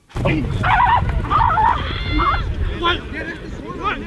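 After a brief silence, a sudden start of outdoor practice-field sound: indistinct shouts and calls from football players and coaches, over a low rumble.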